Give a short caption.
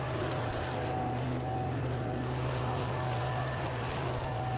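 Gas string trimmer running at high throttle and cutting overgrown grass and weeds.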